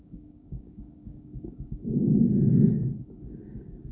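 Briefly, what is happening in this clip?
Heartbeat heard through a stethoscope on the chest, a run of dull low thumps.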